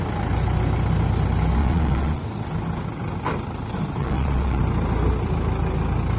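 Mahindra 585 DI tractor's four-cylinder diesel engine running while pulling a trolley loaded with sand; it drops back a little under two and a half seconds in, then picks up again. A single short click just after the middle.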